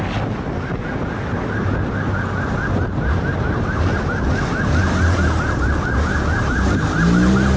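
Police motorcycle siren in a fast yelp, quick rising sweeps about four a second, over the motorcycle's running engine and wind noise. The engine revs up near the end.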